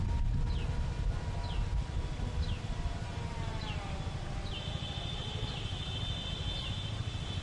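Outdoor ambience: a low rumble of wind on the microphone, with short high falling chirps repeating about once a second and a steady high whine that joins about halfway through.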